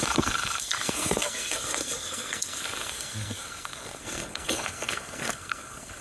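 A person eating fish soup, chewing and smacking his lips, with short mouth clicks scattered through and a brief low hum about three seconds in.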